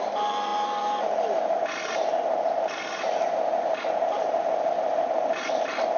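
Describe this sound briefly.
The small electric gear motors of a toy RC excavator whirring as its boom, arm and bucket move, stopping and starting several times with short breaks.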